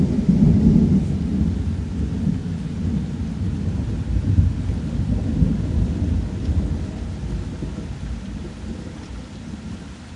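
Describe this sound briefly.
Thunder rolling over steady rain.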